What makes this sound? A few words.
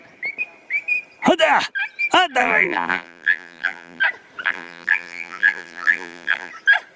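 dog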